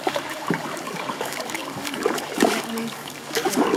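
Kayak paddling: water trickling and dripping off the paddle blades with small splashes as they dip. Voices talk briefly in the background about halfway through.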